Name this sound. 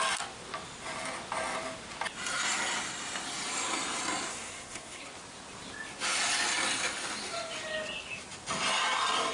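pencil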